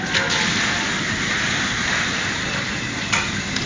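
Steady rain falling, an even hiss, with a couple of short clicks about half a second in and a little past three seconds in.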